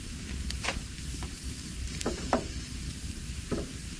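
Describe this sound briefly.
Campfire of split logs burning with a steady faint hiss and scattered sharp pops and crackles, some of the wood a little wet.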